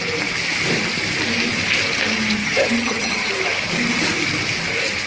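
Raw chicken pieces sizzling in hot oil among fried onions in a frying pan, a steady hiss.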